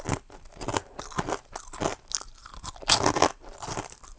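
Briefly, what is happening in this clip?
Someone crunching and chewing crisp ring-shaped Jjanggu churro snacks, in a steady run of irregular crisp crunches with a few sharper, louder bites.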